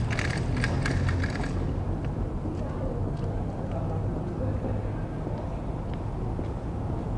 Berlin: Vermessungspunkt Friedel- / Pflügerstraße - Klangvermessung Kreuzkölln ::: 24.06.2010 ::: 01:39